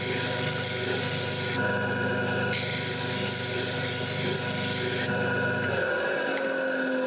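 Bench disc sander running, with a metal exhaust pipe segment pressed against the abrasive disc twice, for about two seconds each time, to grind its joint face flat so it sits flush. About five and a half seconds in, the motor is switched off and winds down with a falling pitch.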